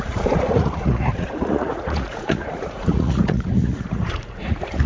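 Kayak paddle strokes in river water, with splashes and drips, under heavy wind noise on the action camera's microphone.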